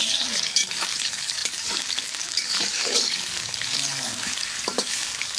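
Sliced onions and green chillies hitting hot oil in a karahi and sizzling steadily, stirred with a metal spatula that scrapes the pan now and then.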